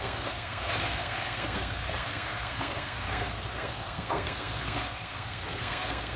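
Coconut, sugar and milk mixture sizzling faintly in a nonstick kadhai as it cooks down and thickens, stirred with a silicone spatula, with a couple of soft scrapes.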